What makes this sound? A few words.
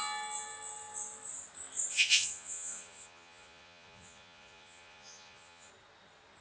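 bell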